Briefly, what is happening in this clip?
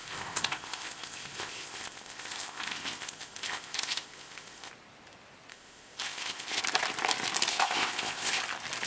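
Hands squishing and kneading slime loaded with foam and small foam beads.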